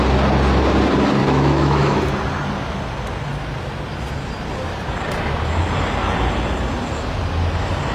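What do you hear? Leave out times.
A motor vehicle driving past on the street.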